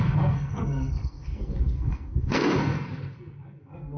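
A single gunshot about two and a half seconds in, a sharp crack with a short echoing tail, over low talk.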